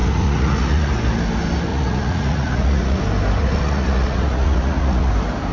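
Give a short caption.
Street traffic: motor vehicles passing close by, their low engine rumble swelling and easing as they go.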